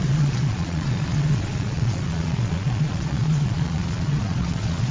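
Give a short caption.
An engine running steadily nearby, a low, even drone that neither rises nor falls.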